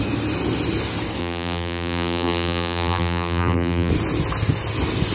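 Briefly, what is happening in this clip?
Pressure washer wand blasting a jet of water onto a fibreglass boat's transom and swim platform: a steady hissing spray over the washer's low motor hum.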